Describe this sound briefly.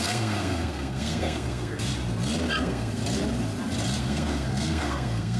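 Fiat Marea's engine revved in quick blips at the drag-strip start line.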